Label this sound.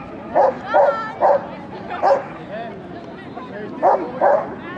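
dog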